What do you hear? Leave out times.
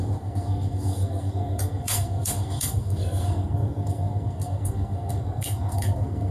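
Eggs being cracked with a spoon over a small steel bowl: scattered sharp taps and cracks of eggshell and spoon against steel.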